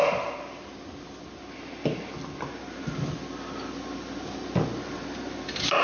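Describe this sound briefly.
Chef's knife cutting a pumpkin into pieces on a wooden cutting board.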